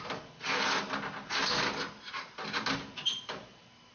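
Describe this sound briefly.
Small stones scraping and rubbing as they are slid and set down on the metal honeycomb bed of a laser engraver, in about six short bursts.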